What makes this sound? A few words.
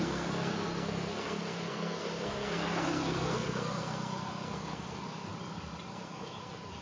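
vehicle engine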